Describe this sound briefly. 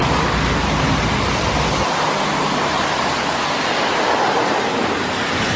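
Steady road traffic on wet pavement: tyre hiss and the engines of passing vehicles.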